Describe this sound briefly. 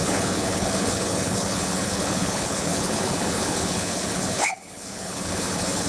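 Hastings Class 202 DEMU's diesel engine running steadily with a loud hiss and low hum.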